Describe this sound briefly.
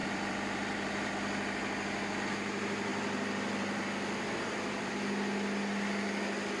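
Diesel machinery running steadily in a ship's engine room: a loud, even drone with a strong low hum.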